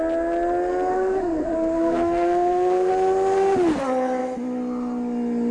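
Kawasaki Z900's inline-four engine through an Austin Racing aftermarket exhaust, accelerating hard with rising revs and shifting up about one and a half seconds in and again about three and a half seconds in. It then holds a steadier, slowly falling note.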